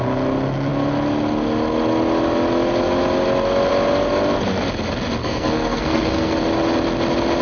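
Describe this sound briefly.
Onboard sound of a KTM X-Bow accelerating hard around a race track.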